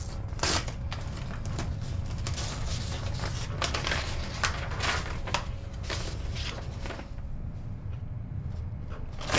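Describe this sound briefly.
Paper rustling and tearing as an envelope is opened and the letter handled, in irregular short bursts.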